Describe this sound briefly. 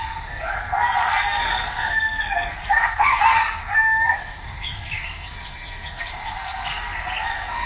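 Roosters crowing, several long crows in turn.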